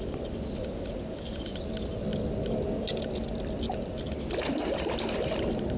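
Soft water splashing and sloshing from a hooked carp being played at the bank beside the landing net, with a brief louder splash a little after halfway.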